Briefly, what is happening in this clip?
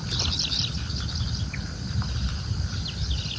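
Wild birds chirping and singing in short bursts over a steady low rumble.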